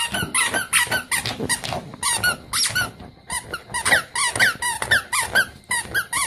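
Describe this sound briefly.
A rubber squeaky toy squeaked over and over in quick runs of short, pitch-bending squeaks as a dog bites and paws at it, with only brief pauses.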